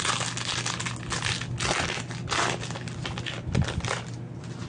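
Wrapper of a football trading-card pack crinkling and tearing as it is opened, in a run of short crackly bursts, loudest about two and a half seconds in.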